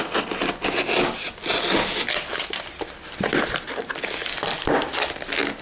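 Paper and plastic parcel packaging crinkling and tearing as it is cut open with a knife and pulled apart by hand, with a few sharp clicks.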